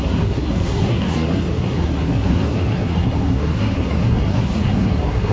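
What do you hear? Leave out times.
Cabin noise inside a Shinkansen bullet train running at speed: a steady low rumble of wheels and airflow, with a few faint brief hisses.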